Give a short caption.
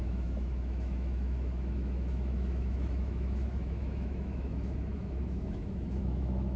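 Steady low rumble of a car on the move, engine and road noise.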